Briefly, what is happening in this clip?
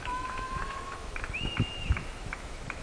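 Scattered hand claps with a few short, high, squeaky tones in a large hall.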